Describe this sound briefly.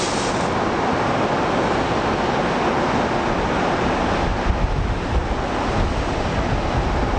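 Steady rush of distant city traffic.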